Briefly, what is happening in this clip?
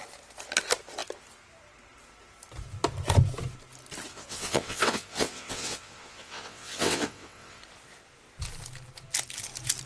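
Hands unwrapping and opening a sealed box of trading cards: cellophane and cardboard handled in irregular bursts of scraping and crinkling.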